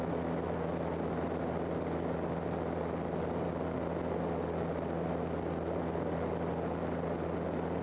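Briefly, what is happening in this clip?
Seaplane in flight: the steady drone of its propellers and engines, a few constant low tones under a broad rush of airflow, unchanging.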